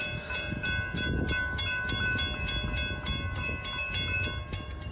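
Railroad crossing warning bell ringing in even strokes, about three a second, while the crossing is activated and its gate arms lower.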